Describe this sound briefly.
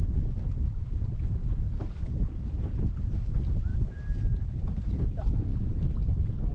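Steady low wind buffeting on the microphone, over water rushing and slapping against the hull of a small sailing dinghy under way.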